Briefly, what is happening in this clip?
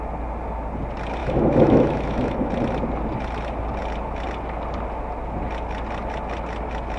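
Steady hum inside the cab of a stopped vehicle with its windshield wiper running.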